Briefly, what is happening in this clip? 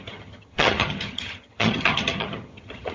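Old clothes dryer being dismantled by hand: repeated sharp knocks, clanks and rattles of its sheet-metal cabinet and control console being pried loose and lifted off.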